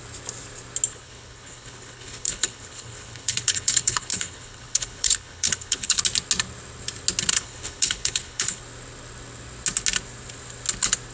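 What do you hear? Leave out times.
Computer keyboard being typed on in quick runs of keystrokes separated by short pauses.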